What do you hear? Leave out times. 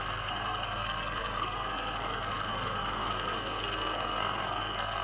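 Biplane engine droning steadily in flight, with wind rushing over the microphone.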